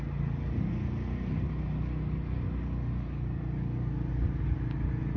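Small motorcycle engine running steadily while riding along, with road and wind noise.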